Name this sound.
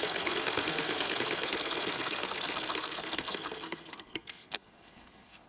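sewing machine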